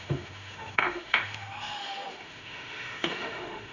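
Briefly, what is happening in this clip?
A spoon stirring cabbage into boiling broth in a wok, knocking and scraping against the pan several times over the steady hiss of the boil.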